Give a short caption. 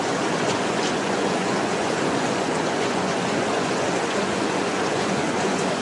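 Fast mountain stream rushing down rocky, step-like falls into the Umngot River: a steady, unbroken rush of water.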